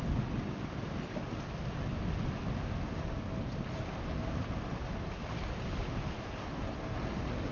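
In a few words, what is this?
wind noise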